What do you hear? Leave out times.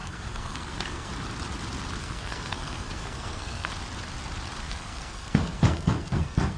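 A large flock of racing pigeons bursting out of a transport truck's crates at once: a dense, steady clatter of hundreds of wingbeats.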